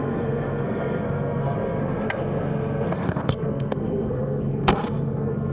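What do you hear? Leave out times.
A steady hum from an unseen machine.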